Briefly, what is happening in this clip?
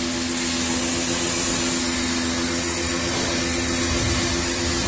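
Pressure washer running, its motor and pump giving a steady hum over the hiss of the spray.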